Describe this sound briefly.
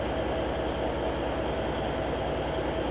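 Cummins N14 inline-six diesel in a semi-truck tractor idling steadily, warming up after a cold start in near-freezing weather.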